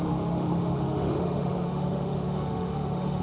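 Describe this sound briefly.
Motorcycle engine running while riding, its pitch rising and falling with speed.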